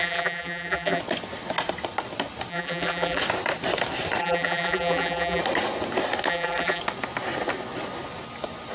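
A run of irregular sharp clicks and scratches, densest through the middle and thinning out near the end, over a faint hiss in a small room.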